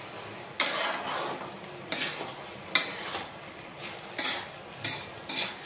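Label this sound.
wok stirring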